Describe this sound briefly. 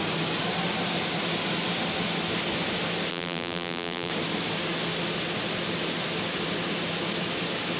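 Soybeans pouring from a grain cart's unloading auger into a semi grain trailer: a loud, steady rushing hiss, with the tractor running the auger underneath.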